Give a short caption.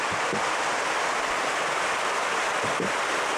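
Long waterfall cascading down wet black rock: a steady rush of falling water. A few short knocks sound over it.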